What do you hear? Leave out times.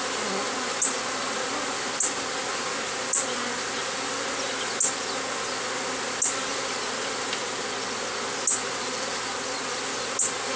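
A honeybee swarm moving into a swarm trap box, many bees in flight giving a steady buzzing hum.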